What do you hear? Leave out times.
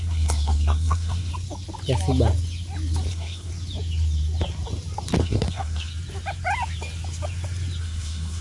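Young puppies making short, scattered high squeaks and clicks as they crawl and feed, over a steady low hum.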